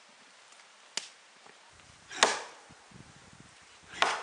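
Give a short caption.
Repeated chopping.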